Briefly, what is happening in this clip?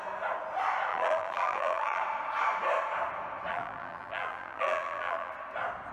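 Dog barking in rapid, repeated barks, with brief lulls, with people talking in the background.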